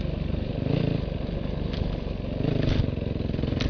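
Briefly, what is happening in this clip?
Dirt bike engine running under way.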